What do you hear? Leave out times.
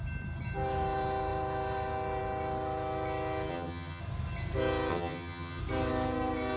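Railroad crossing bell ringing steadily at an activated grade crossing, while an approaching Union Pacific freight locomotive's air horn sounds the grade-crossing signal: after a faint short toot, two long blasts, a short one and a long one, loud and close.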